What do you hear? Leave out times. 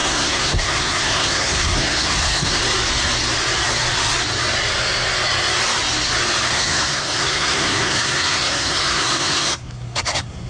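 Outdoor power equipment running with a loud, steady rushing hiss.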